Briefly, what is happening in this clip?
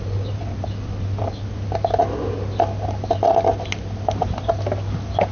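Scattered light clicks, taps and rubbing of hard plastic parts and a screwdriver being handled while a small food chopper is reassembled, over a faint steady low hum.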